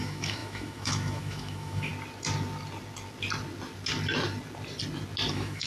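Close-up eating sounds: a metal spoon clinking and scraping in a ceramic bowl of sambar, with wet mouth clicks from chewing, a sharp click every second or so.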